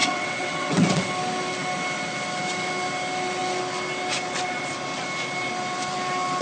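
Hydraulic pump of a truck-mounted folding platform whining steadily as it lowers the chequer-plate deck from upright behind the cab down over the chassis. There is a metallic clunk about a second in and a louder clunk near the end.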